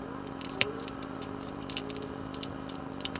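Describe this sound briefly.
Diagonal cutters prying and cutting the crimped rim of an aluminium capacitor can: faint, irregular small clicks and metal snips.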